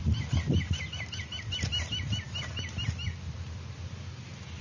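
A bird calling a quick series of about fifteen short, repeated chirps, about five a second, that stops a little over three seconds in. Low thumps sound in the first second.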